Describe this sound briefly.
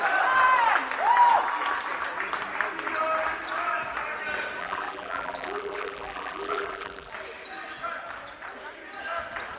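Basketball game on a hardwood gym floor.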